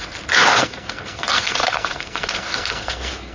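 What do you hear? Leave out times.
White paper mailing envelope being torn open and crumpled by hand.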